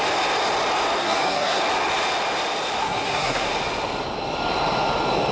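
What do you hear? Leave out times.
F-35B jet engine running on a carrier flight deck: a steady roar with several high whining tones.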